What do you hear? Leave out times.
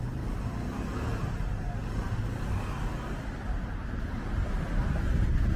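City street traffic: motor vehicles passing with engine and tyre noise.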